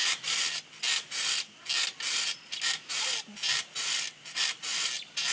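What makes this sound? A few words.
trampoline net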